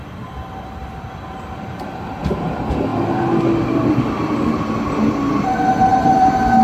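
SBB electric multiple-unit train approaching and running in alongside the platform, growing steadily louder. A steady whine of several tones strengthens in the second half and is loudest near the end, then the sound cuts off suddenly.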